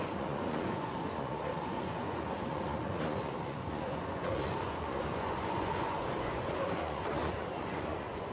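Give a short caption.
Piccadilly line 1973 Stock tube train running, heard from inside the carriage: a steady rumble and wheel noise with clicks over the rail joints.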